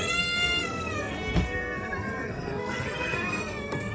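Domestic cats meowing: about three long, drawn-out meows, each rising then falling in pitch, one after another. They are calling to be fed.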